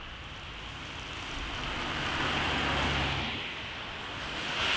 Sound effects > Vehicles
Car00064434CarMultiplePassing
automobile, car, drive, field-recording, rainy, vehicle